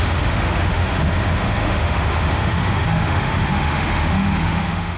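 A vehicle engine idling with a steady low rumble, which cuts off suddenly at the end.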